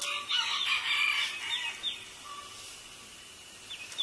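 Birds calling: a dense burst of calls in the first second and a half, then a few short falling chirps.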